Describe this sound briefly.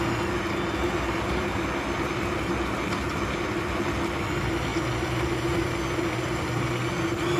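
Electric countertop blender switching on and running steadily, its motor whirring as it purées strawberries, banana, milk and yogurt into a smooth milkshake.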